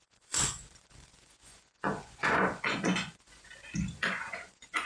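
Plastic K'nex pieces handled and snapped together: one sharp click about half a second in, then several short clatters as pieces are picked from a loose pile.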